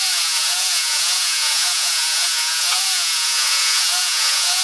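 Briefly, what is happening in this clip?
Table saw running steadily while ripping pine boards lengthwise, the blade cutting through the wood as each board is pushed along the fence.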